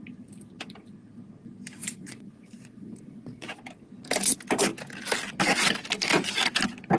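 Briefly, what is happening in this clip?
Sharp clicks, taps and crinkles of a Mini-ITX motherboard and its anti-static bag being handled as the CPU socket is opened and an Intel processor is fitted.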